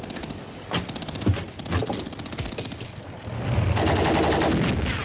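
Battle gunfire: a rapid machine-gun burst at the start, then scattered single shots, and about three and a half seconds in a louder rushing noise that swells and fades.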